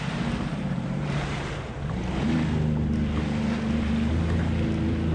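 Jet ski engine running, its pitch low at first, then climbing about one and a half seconds in and holding steady. Water rushes against the hull and wind hits the microphone.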